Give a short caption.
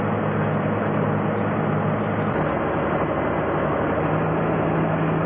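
Diesel lorry engines idling.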